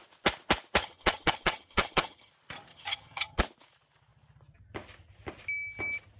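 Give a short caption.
Competition pistol fired in fast strings of shots, many in quick pairs, as stages are shot at speed.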